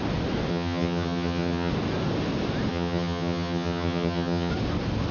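River rapids rushing steadily: a constant, even wash of fast white water.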